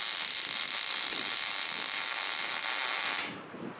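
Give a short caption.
Electric arc welding a nut onto a broken bolt stub in an engine block, to give a grip for backing the bolt out.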